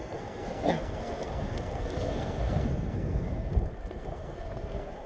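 Wind buffeting the microphone over waves washing against the shore, with a brief thump about three and a half seconds in.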